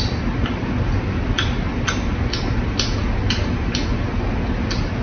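Someone eating shrimp by hand: a run of small sharp clicks, irregular, roughly one every half second, over a steady low background noise.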